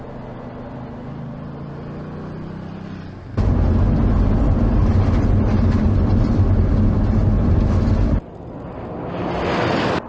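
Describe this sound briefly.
High-performance car engines running hard with tyre and wind noise, in abruptly cut clips. Loud full-throttle stretches alternate with quieter passages of a steady engine drone.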